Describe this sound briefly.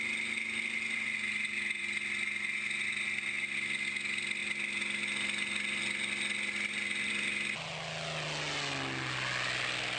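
Spitfire's Rolls-Royce Merlin V12 engine running steadily, heard from inside the cockpit.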